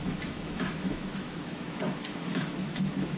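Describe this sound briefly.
A hand wrench clicking and clinking on the bolts of an outboard powerhead: about fifteen light metallic ticks at irregular intervals, a few louder than the rest.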